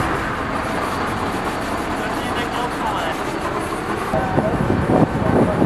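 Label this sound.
fire truck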